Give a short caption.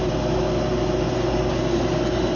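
Steady droning hum over a hiss, with two held low tones.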